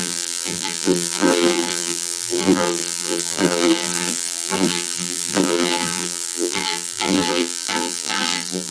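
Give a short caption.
Cooking in a pan.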